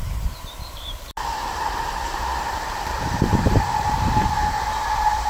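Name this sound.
whine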